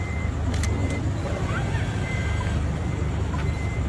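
A van's engine idling with a steady low rumble, a faint thin tone coming and going, and a couple of sharp clicks just under a second in.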